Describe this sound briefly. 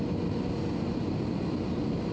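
Steady cabin noise of an Airbus A320-214 airliner on final approach, heard from a seat over the wing: a constant deep rush of airflow and CFM56 engines, with a faint steady hum running through it.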